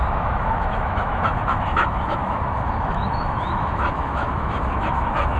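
A dog giving a few short, high whimpers as it plays, over a steady low rumble.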